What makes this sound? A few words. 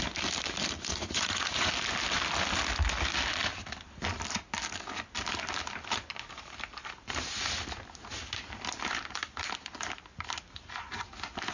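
plastic bag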